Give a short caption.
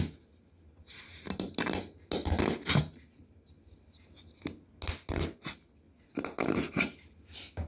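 Coleslaw being mixed in a glass bowl: a utensil turns shredded cabbage and carrot through mayonnaise with moist crunching and scraping, and sharp knocks against the bowl.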